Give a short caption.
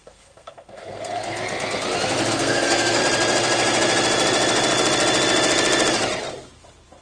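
Electric domestic sewing machine stitching a seam through cotton print and satin layers, in three runs with two short stops between them.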